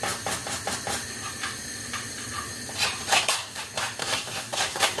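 A vanilla pod being picked and scraped open by hand: a quick run of small scratching clicks, with a louder cluster about three seconds in.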